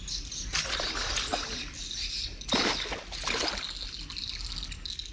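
Hooked snakehead thrashing at the surface on the line, splashing water in two bursts, the louder about three seconds in.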